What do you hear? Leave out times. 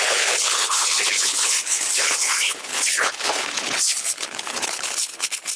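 Thin clear plastic transfer film being peeled off window glass and bunched by hand, crinkling and crackling continuously with many sharp snaps. This is the film being removed after an application of adhesive bird-deterrent dots.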